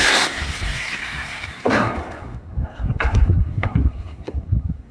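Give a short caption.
Power miter saw winding down after a cut through painted wooden molding.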